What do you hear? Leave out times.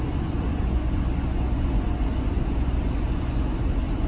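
Steady low engine and road rumble heard inside a city bus cabin as it moves slowly in heavy traffic.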